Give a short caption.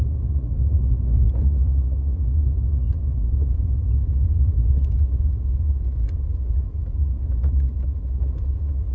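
Cabin noise of a Vauxhall Cavalier with the 2.0-litre X20XEV four-cylinder engine, heard from inside the car: a steady low rumble of engine and road as the car slows to walking pace.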